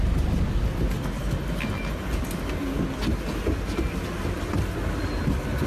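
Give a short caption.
Inside a London double-decker bus: a steady low engine and road rumble.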